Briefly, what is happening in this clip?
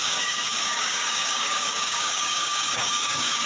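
Sawmill band saw running steadily and ripping small sengon (albizia) logs into boards: a continuous high whine and hiss of the blade in the wood. A few sharp knocks of timber come through it.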